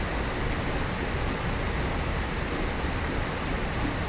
Rain sound2
愛知 豊田 rain